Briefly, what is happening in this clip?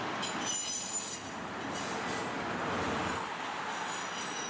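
Norfolk Southern double-stack intermodal freight train rolling steadily past.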